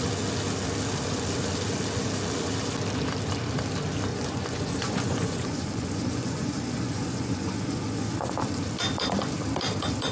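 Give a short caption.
Kitchen sounds over a steady low hiss.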